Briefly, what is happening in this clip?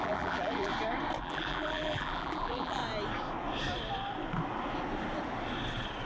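Indistinct, muffled talking over steady street background noise.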